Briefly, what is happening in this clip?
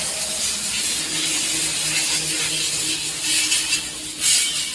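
Steady hiss of a high-pressure water spray washing a truck, with scattered knocks and scrubbing.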